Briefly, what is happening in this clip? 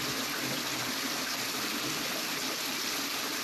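Heavy rain pouring steadily as an even hiss.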